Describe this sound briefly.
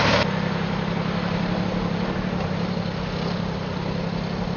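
1957 Tatra 805 truck's air-cooled V8 engine running as the truck drives through floodwater.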